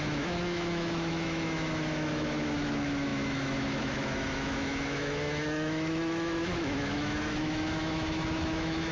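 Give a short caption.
Aprilia Extrema 125's single-cylinder two-stroke engine at high revs, heard from onboard the bike. The pitch keeps climbing and falling, with several sudden drops as the rider changes gear.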